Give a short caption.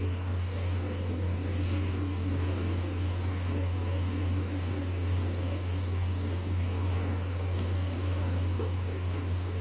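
Steady low mechanical hum, with a few faint clinks of a metal ladle stirring soup in a metal pot.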